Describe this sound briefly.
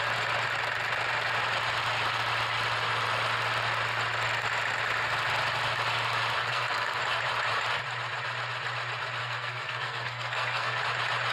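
Homemade power hacksaw running: a steady electric-motor hum under the continuous rasp of the reciprocating hacksaw blade sawing.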